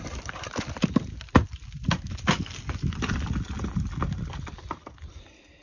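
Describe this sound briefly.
Hiking boots scuffing and knocking on sandstone ledges and loose scree during a climb, with small stones clattering in irregular knocks over a low rumble.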